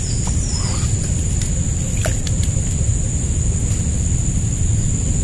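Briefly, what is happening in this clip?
Steady, high-pitched insect chorus.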